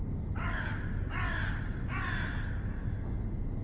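A bird calling three times, each call about half a second long and under a second apart, over a faint steady low rumble of outdoor background that cuts off abruptly just before the end.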